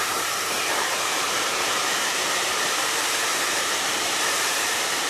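Handheld hair dryer running steadily: an even rush of blown air with a faint whine from the motor.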